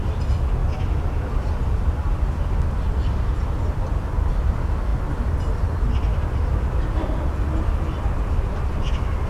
Bruno-Apitz-Straße, Berlin Buch, Deutschland - residential area, Sunday evening ambience
Berlin Buch, residential area (Plattenbau), inner yard, domestic sounds, some magpies, dogs, kids playing, Sunday early evening ambience in late Summer
(Sony PCM D50, Primo EM272)